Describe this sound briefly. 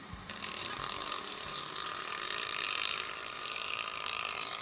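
Street traffic noise heard from a moving bicycle.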